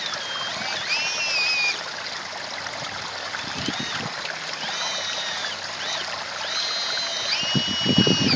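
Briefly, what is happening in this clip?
Steady trickling and running water of a garden pond's water feature.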